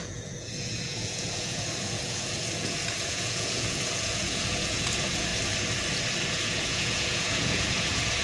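Honey poured onto peanut butter in a hot nonstick frying pan, sizzling softly, the hiss building gradually as more honey goes in. A light click comes just before the hiss starts.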